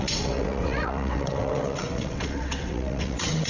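A plastic digging scoop working through the loose granular fill of a fossil dig pit: scattered light scrapes and clicks, bunched together near the end, over a steady room hum.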